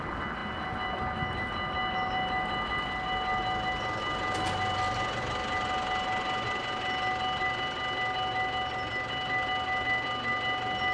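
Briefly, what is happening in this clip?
Dutch level-crossing warning bells ringing without a break as the crossing closes and the barrier booms come down.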